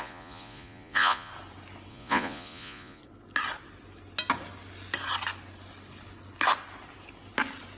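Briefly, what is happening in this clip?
Stir-frying noodles and vegetables in a frying pan.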